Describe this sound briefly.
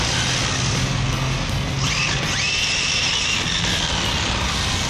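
Radio-controlled drift cars' electric motors whining on asphalt.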